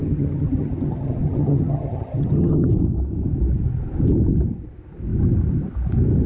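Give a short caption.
Muffled low rumbling of water moving against a GoPro's waterproof housing underwater, coming in uneven surges.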